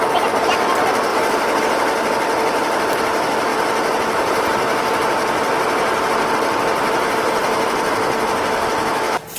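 Charcoal forge's air blower running steadily with a faint whine. About nine seconds in it stops, and a red-hot steel knife blade is quenched in a tank of water, hissing for about a second and a half.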